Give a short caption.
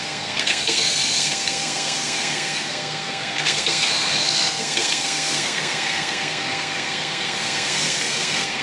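Automatic template sewing machine running steadily, stitching as its carriage drives the clear plastic template under the needle.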